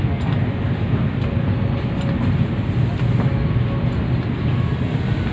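Supermarket ambience: a steady low rumble with faint scattered clicks and ticks.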